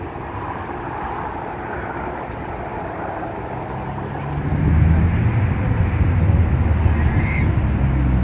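Road traffic at an intersection: a low engine rumble from vehicles swells about halfway through and stays louder, with a few short, high chirps in the last few seconds.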